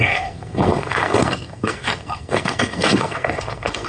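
Shovel digging in gravelly soil: a string of short, irregular crunches and scrapes as the blade bites and the digger shifts his feet.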